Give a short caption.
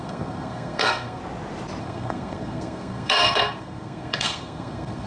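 Small brown paper bag crinkling and rustling as it is handled and tipped, with blueberries dropping into a small plastic bowl in a miniature steel sink.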